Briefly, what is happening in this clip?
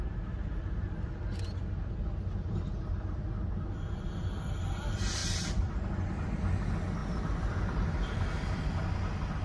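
GE 44-ton diesel locomotive idling on its twin diesel engines, a steady low rumble.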